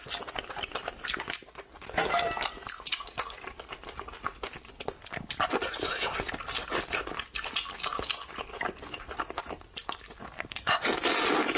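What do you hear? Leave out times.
Close-miked eating of spicy bullfrog: chewing and biting on the pieces, with chopsticks clicking against the bowl.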